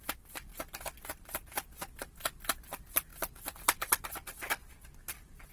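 A deck of tarot cards being shuffled by hand: a quick, even run of crisp card clicks, about six a second, that stops shortly before the end.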